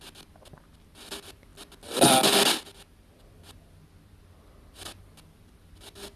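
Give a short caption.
Handheld ANC-Mini two-channel spirit box sweeping radio frequencies: short clicks and crackly snatches of static.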